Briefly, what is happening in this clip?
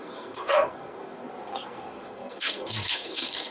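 Steel tape measure handled against a car's frame rail: scattered clicks early on.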